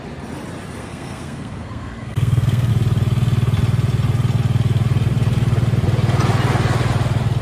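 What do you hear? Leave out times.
Wooden roller coaster train running over its track, a loud low rumble that carries on with shifts in level.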